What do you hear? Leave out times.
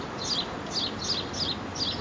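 Small birds chirping over and over in quick, high, falling notes, in bursts throughout, over a steady low rumble.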